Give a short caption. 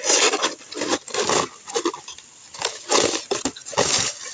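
Cardboard box being handled and opened by hand: scattered short rustles, scrapes and taps as the flap is pulled open and the inner packaging slid out.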